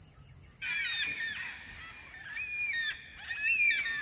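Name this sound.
cockatoo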